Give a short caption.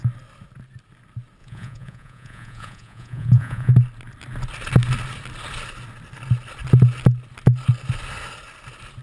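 Skiing fast through deep, bumpy powder, heard through the skier's own worn camera.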